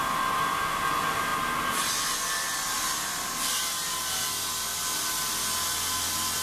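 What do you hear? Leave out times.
Marble tile processing line machinery running steadily: a constant mechanical whine over a hiss.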